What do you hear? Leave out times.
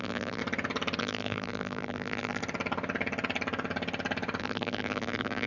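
The ship KL Laksamana Malahayati's diesel engines running steadily with an even low hum as the ship gets under way from the berth.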